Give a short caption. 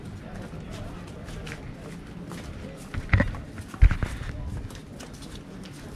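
Footsteps on stone paving, a run of short irregular taps.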